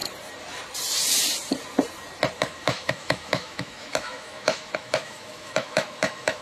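A quick rustle, then a run of about seventeen sharp taps or clicks at an uneven pace, roughly three or four a second, stopping about six and a half seconds in.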